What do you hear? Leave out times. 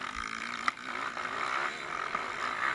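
Dirt bike engine heard from a camera mounted on the bike, revving hard and easing off through the turns.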